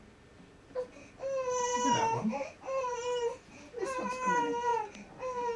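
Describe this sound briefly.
A young baby crying.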